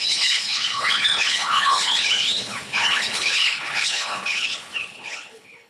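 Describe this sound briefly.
Parrots squawking and chattering: many short, overlapping calls sliding up and down in pitch.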